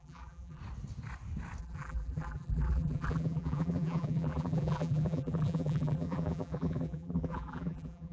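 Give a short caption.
Hoofbeats of several horses galloping over wet grass and sandy ground, a dense run of dull thuds.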